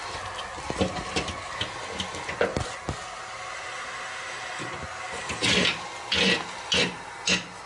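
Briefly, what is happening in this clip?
Sharp metallic knocks on a red-hot pipe stub in a steel bulkhead.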